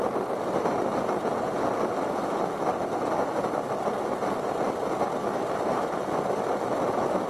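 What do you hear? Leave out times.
Copper coil alcohol jet stove burning at full tilt, its vapour jets giving a steady, even roar.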